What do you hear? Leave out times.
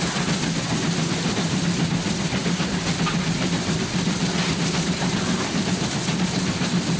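Steam-hauled train running steadily, hauled by the 52-class freight steam locomotive 52 7596: a continuous rumble and hiss.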